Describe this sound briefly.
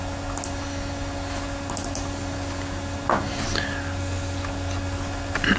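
Computer keyboard clicks in quick runs of several presses, with pauses between runs, over a steady low electrical hum.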